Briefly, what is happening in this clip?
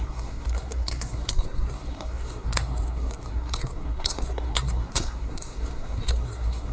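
Close-miked chewing of McDonald's fries and chicken nuggets, with many short wet mouth clicks through the whole stretch. A steady low hum runs underneath.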